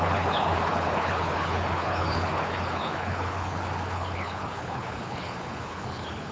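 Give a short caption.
Outdoor background sound: scattered short bird chirps over a steady hiss.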